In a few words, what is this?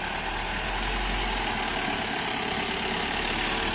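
truck engine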